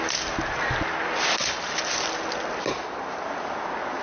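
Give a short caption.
Axe chopping into wood.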